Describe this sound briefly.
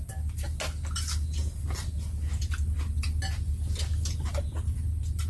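Meal sounds: irregular, quick clicks and taps of chopsticks against ceramic bowls and the crunch of crispy fried fish being chewed, over a steady low hum.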